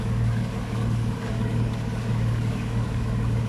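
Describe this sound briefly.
Outboard motor of an inflatable dinghy running at a steady, slow cruising speed: an even, constant drone.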